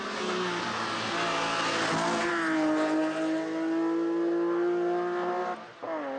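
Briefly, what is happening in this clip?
3-litre BMW E30 hillclimb race car at full throttle, the engine revving hard with its pitch climbing and falling as it shifts and brakes for the bends.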